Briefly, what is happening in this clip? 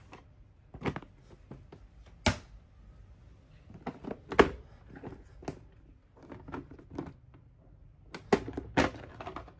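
Plastic VHS cases and videocassettes being handled: cases snapping open and shut and cassettes clacking against plastic, in an irregular run of sharp clicks and knocks with short clusters of rattling.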